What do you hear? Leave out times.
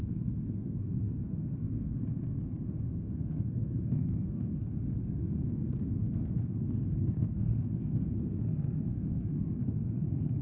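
Steady, loud rumble of a Boeing 737-800's CFM56-7B turbofans at takeoff thrust, heard from inside the cabin over the wing during the takeoff and initial climb.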